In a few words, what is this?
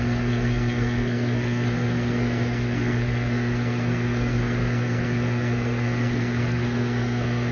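power plant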